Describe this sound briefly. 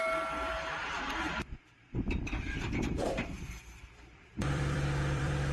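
Military airfield sounds in quick cuts.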